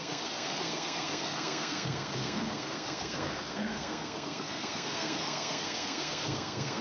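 Cup-filling machine line running: a steady, loud hiss of machinery noise from the conveyor and filling mechanism, with a few faint knocks.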